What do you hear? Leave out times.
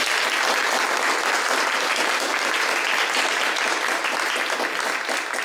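Audience applauding.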